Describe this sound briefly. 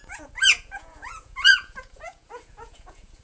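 Thirteen-day-old Entlebucher Mountain Dog puppies whimpering and squealing in short, high-pitched cries that rise and fall.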